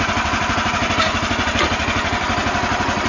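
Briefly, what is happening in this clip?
Engine of a 1966 Sears Suburban 12 garden tractor running steadily as the tractor is driven.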